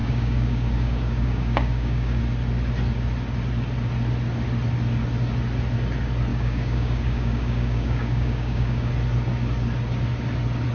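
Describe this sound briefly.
A steady low machine hum.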